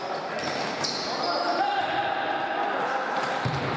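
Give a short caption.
Futsal ball being kicked and thudding on a hard sports-hall floor, with players calling out to each other, all echoing in a large gym.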